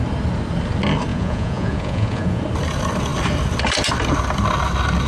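Record changer mechanism of a vintage Magnavox console turntable working, with scattered mechanical clicks and a louder cluster of clicks a little after three and a half seconds in, as the tone arm is moved out to the record's edge.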